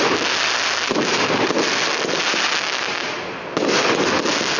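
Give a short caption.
Professional fireworks display.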